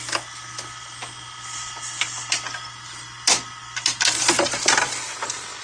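Front-panel buttons of a Samsung DVD/VCR combo clicking under a finger, and the tape deck clicking as it stops the tape and switches into rewind, over a steady low hum. The loudest click comes a little past halfway, followed by a quick run of clicks.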